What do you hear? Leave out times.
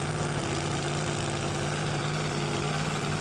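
A 1969 Camaro drag car's engine idling steadily as the car rolls slowly along the track.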